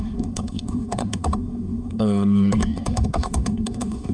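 Keystrokes on a computer keyboard as a line of code is typed: an uneven run of single key clicks. A short hummed voice sound comes about two seconds in.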